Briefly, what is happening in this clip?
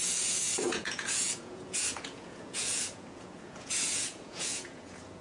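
Aerosol rattle can of spray primer hissing in many short bursts and a few longer passes, each cutting off sharply.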